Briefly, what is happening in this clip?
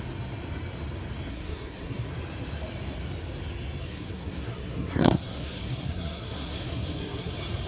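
Freight train of coal hopper cars rolling past, a steady rumble of wheels on rail.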